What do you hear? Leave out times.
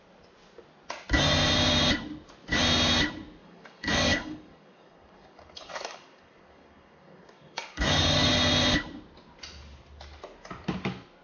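A GEPRC Cinelog 35 cinewhoop's brushless motors and ducted 3.5-inch propellers spinning up in six short throttle bursts while the drone sits on the floor.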